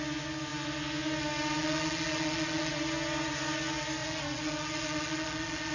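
Small quadcopter drone hovering close by, its propellers giving a steady buzzing whine. The pitch dips briefly a little before the middle and then comes back up as the motors adjust.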